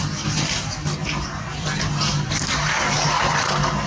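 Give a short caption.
Dry fallen leaves rustling and crackling in short irregular bursts as monkeys shuffle and scramble over them.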